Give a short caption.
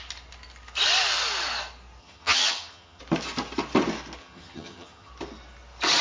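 Cordless drill boring into wood, run in repeated spells.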